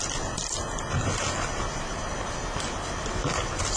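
A few light clicks and taps of trading cards being handled, scattered over a quiet background.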